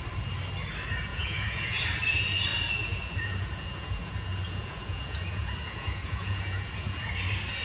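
Forest ambience: a steady, high-pitched insect drone, with a few brief chirps over it about one and a half to two and a half seconds in and a low rumble underneath.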